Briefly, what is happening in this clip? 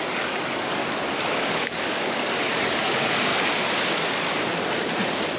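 Shallow surf washing up and sliding back over the sand at the shoreline, with wind buffeting the microphone.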